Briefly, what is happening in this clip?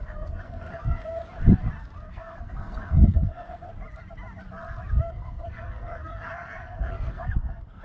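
Huge flocks of snow geese calling overhead: a dense, unbroken chorus of many overlapping honks.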